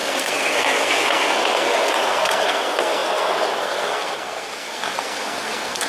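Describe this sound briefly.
G-scale model passenger train rolling along garden-railway track: a steady rattling rush of wheels on rail that swells as the train runs close by, with a few sharp clicks over rail joints.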